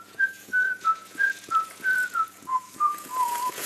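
A person whistling a tune: about a dozen short, clear notes stepping up and down, ending on a slightly longer, lower note.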